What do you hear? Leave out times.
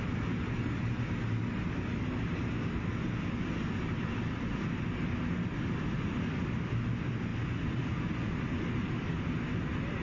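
A boat under way at speed: its engine runs steadily with the rush of water from its wake, a constant, unbroken noise.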